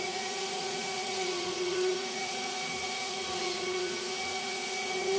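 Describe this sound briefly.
Mattress-cleaning vacuum machine running steadily with a motor whine, air hissing through the hand nozzle as it is drawn over the mattress.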